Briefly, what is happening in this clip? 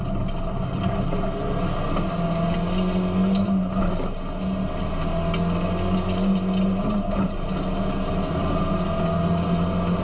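Seat León Supercopa race car's engine heard from inside the cabin at racing pace, its revs rising and falling over and over, with a few sharp clicks.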